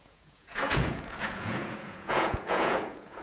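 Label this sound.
car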